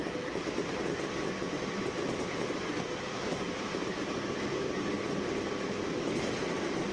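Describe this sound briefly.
Kintetsu electric train running at speed, heard from inside the front car: a steady rumble of wheels on rail with a few clicks as the wheels cross rail joints.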